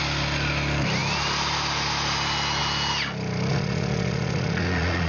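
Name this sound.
drill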